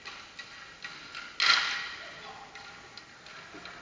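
Hockey sticks clicking on the rink surface, then one sharp crack of a stick shot or puck impact about one and a half seconds in that rings briefly, with faint distant voices.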